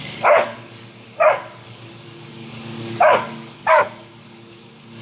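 Doberman barking four short, sharp barks, two about a second apart, then a pause, then two more close together. These are alert barks from a dog on the watch for chicken hawks.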